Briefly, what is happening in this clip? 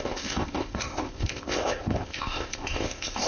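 A person chewing and biting food close to the microphone, with many short, irregular crunchy clicks.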